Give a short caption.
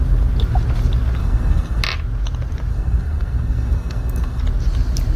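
A loud, steady low rumble.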